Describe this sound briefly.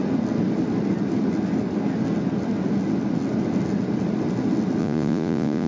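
Steady loud roar inside the cabin of a Boeing 737-800 rolling out along the runway after touchdown: its CFM56 engines and the rumble of the wheels on the runway.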